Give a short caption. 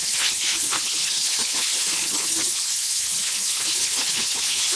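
Compressed-air blow gun hissing steadily as it blows dust out of a truck cab's dashboard.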